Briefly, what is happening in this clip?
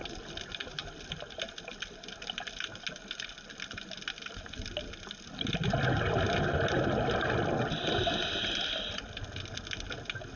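A scuba diver's regulator exhaling underwater.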